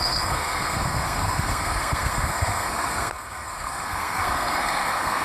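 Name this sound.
wind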